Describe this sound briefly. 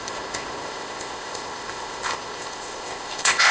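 Light metallic clicks from handling a brass grandfather clock movement.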